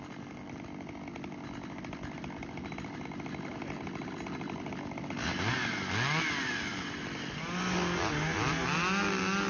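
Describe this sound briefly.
Two-stroke chainsaws running at full throttle while cutting through a log together, the engine pitch sagging and recovering again and again as the chains load in the wood.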